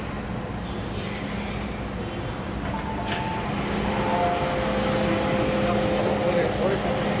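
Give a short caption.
Metro train and platform noise: the steady hum of a train standing at the platform.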